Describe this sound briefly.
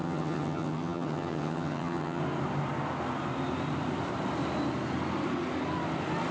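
A pack of BriscA F1 stock cars racing, their V8 engines running hard together, engine pitch rising and falling as they accelerate and lift around the oval.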